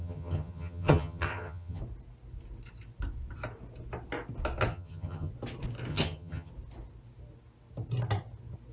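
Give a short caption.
Irregular clicks, taps and light knocks of a small screwdriver, screws and a thin client's metal shield and plastic case being handled during disassembly.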